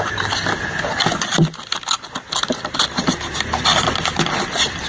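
Light, irregular clicks and small knocks of glass nail polish bottles and product boxes being handled and set down, with one louder knock about one and a half seconds in.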